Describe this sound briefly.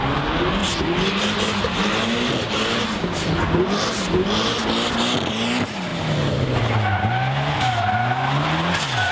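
Drift car engine revving up and down again and again as the throttle is worked, with tyres squealing as the car slides.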